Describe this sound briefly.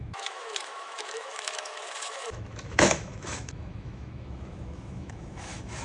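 Cardboard doll box and its inner tray being handled and slid open: scattered clicks and rustling.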